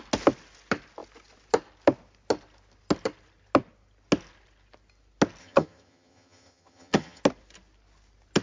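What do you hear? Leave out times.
Axe chopping into wood.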